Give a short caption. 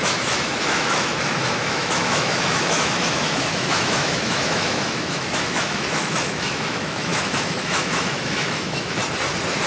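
Freight train of tank wagons rolling past close by: a continuous run of wheel clatter and rail-joint clicks, steady in level throughout.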